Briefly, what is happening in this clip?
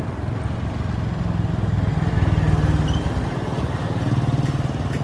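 Road traffic.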